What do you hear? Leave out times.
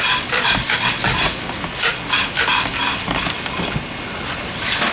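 Scattered light knocks and clatter of small plastic objects being handled by a toddler, a plastic cup among them.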